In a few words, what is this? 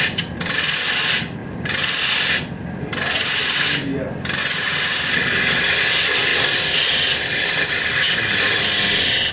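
wood lathe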